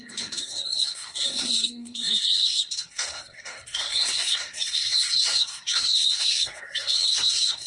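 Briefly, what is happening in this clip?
Pigeons in their coop: a few short low coos and rustling of feathers.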